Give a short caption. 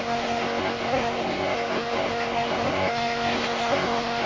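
Chicago Central & Pacific diesel locomotives approaching and passing close by, engines running steadily over rail noise.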